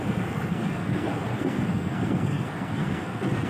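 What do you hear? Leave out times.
Passenger train running along the line, heard from an open carriage window.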